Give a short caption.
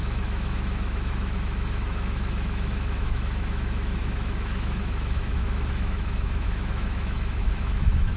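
Ford 3600 tractor's three-cylinder engine idling steadily, parked with its logging winch on the back.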